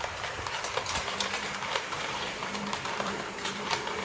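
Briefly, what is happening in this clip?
HO-scale Jouef model train running along the layout's track, its wheels clicking irregularly on the rails over a faint steady motor hum.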